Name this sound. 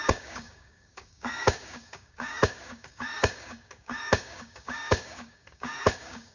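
nail gun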